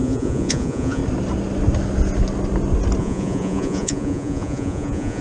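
A boat motor runs with a steady hum that dips slightly in pitch about half a second in, while wind rumbles on the microphone. There are two light sharp clicks, one under a second in and one about four seconds in.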